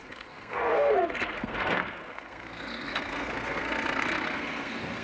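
A short wavering wail about a second in, then the heavy engine of a tank building up into a steady mechanical rumble.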